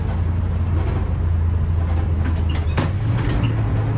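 The engine of a 1955 Gillig school bus running as the bus drives, heard from inside the cabin: a steady low drone that steps up in pitch about three seconds in as the engine speeds up. A few sharp rattles and clicks come just before that.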